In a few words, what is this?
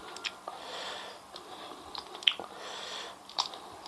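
chewing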